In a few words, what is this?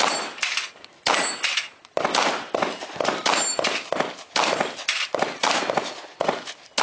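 gunshots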